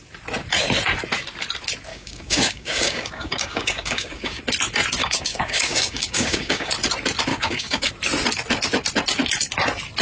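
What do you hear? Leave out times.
Table eating sounds: metal spoons clinking against glass cups and chopsticks tapping on plates, mixed with sipping and slurping of thick corn soup.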